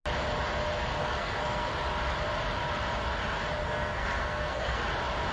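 Jet airliner engines running steadily in flight: a constant rumble and hiss with a faint steady hum, starting abruptly about a third of half a second in.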